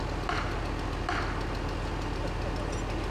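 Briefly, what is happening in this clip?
Crane truck's engine idling steadily.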